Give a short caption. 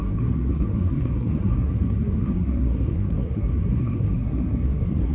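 Steady cabin noise of an Airbus A320-family jet airliner descending on approach to land: a loud low rumble of engines and airflow, heard from inside the cabin, with a faint steady whine above it.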